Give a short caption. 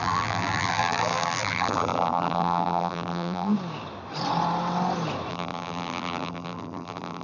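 Kawasaki motorcycle engine running under way, with wind noise, in sped-up footage.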